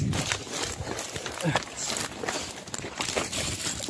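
Running footsteps through dry grass and undergrowth: an irregular rustling and crunching, with scattered heavier footfalls and the rub of the phone being carried at a run.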